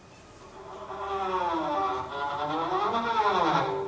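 Electric guitar played through effects pedals: several sustained tones swell in from about a second in, grow louder, and slide up in pitch and back down near the end.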